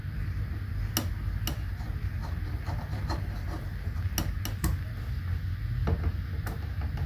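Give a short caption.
Small screwdriver driving the screws of an outlet wall plate: scattered, irregular light clicks and ticks over a low handling rumble.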